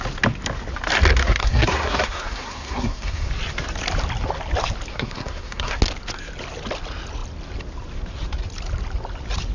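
Kayak paddling: the paddle splashes irregularly in the water, loudest about one and a half seconds in, with a sharp knock about six seconds in.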